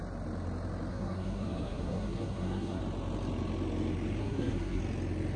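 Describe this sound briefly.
Skid steer engine running while the machine drives up with a bucket load of oak blocks and raises the bucket over a truck bed.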